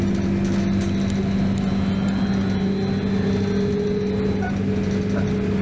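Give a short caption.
Trolleybus on the move: a steady electric hum and a motor whine that rises and falls in pitch with speed, over road and tyre noise.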